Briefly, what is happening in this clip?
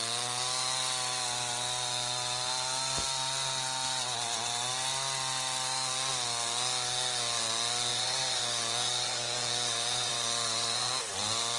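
Two-stroke chainsaw running at full throttle while cutting through a thick tree trunk, its pitch wavering as the chain bites into the wood.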